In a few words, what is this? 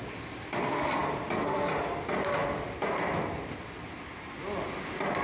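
hammering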